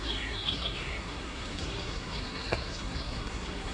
Haarzopf, Essen, Deutschland - essen, rumbachtal, ambler and dog, wind in the trees
Im Landschaftsschutzgebiet Rumbachtal. Ein telefonierender Spaziergänger mit Hund passiert, die Klänge von böigem Wind in den Bäumen.
In the nature protection zone Rumbachtal. An ambler with his dog speaking on his mobile passing by. Sounds of gushy wind in the trees.
Projekt - Stadtklang//: Hörorte - topographic field recordings and social ambiences
Essen, Germany, 4 June 2014, 15:30